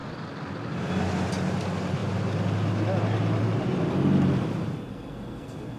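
A motor vehicle passing in street traffic: engine hum and road noise swell from about a second in, peak near four seconds and fade away.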